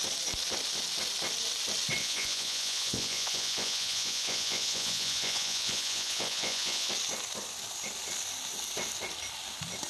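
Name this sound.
frying food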